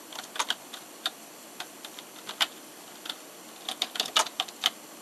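Irregular keystrokes on a keyboard: single clicks and short runs of taps with pauses between them, busiest around four seconds in.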